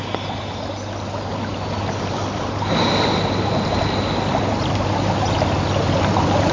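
Stream water running steadily, growing slightly louder about two and a half seconds in, with a faint high thin tone coming in over it.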